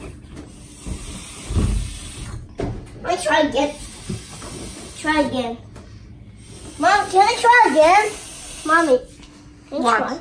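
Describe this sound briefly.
Breath hissing as a stretchy balloon ball is blown up through its stick, with a few soft thuds.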